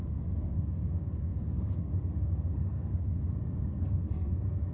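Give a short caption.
The Cummins ISL9 diesel engine of a 2010 NABI 40-SFW transit bus running steadily, heard from the back of the bus as a deep, even rumble.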